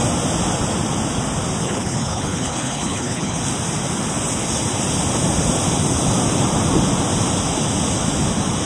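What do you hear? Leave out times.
Steady wash of ocean surf on the beach, swelling and easing slowly, with wind noise on the microphone.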